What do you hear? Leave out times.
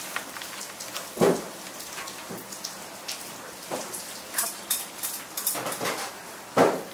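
Steady kitchen background noise.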